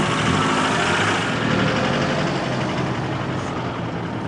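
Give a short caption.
Troller T4's 3.0 turbodiesel engine running at low revs as the jeep crawls in first gear over a rough, rocky trail, its note shifting up and down with the throttle.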